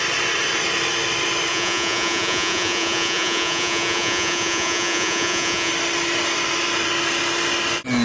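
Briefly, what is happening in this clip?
Bee vacuum motor running steadily with a constant hum and a rush of air, sucking honeybees off the comb through its hose.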